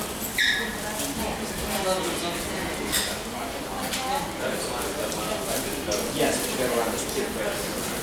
Murray Hill, New York City, New York, USA - empire state buiding
NYC, empire state building, observation deck 86th floor, inside;
NY, USA